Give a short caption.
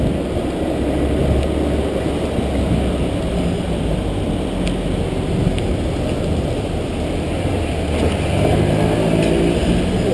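Steady low rumble of wind and road vibration on a bicycle handlebar camera's microphone while riding along a street.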